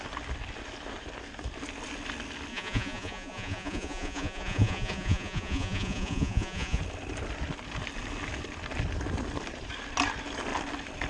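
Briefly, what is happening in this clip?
Mountain bike rolling fast over a dirt singletrack.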